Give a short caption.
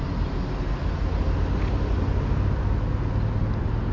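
Street traffic: cars running past with a steady engine hum.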